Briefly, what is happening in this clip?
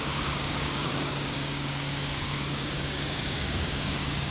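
Kärcher K4 electric pressure washer running with a constant steady hum, with the hiss of its lance spraying onto a car's bodywork.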